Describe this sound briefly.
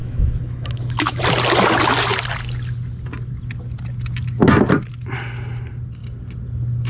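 Handling a caught striped bass and fishing tackle in a kayak: scattered small clicks and rattles.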